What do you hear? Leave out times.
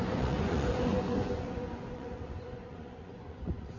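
Amtrak electric passenger train passing a station platform.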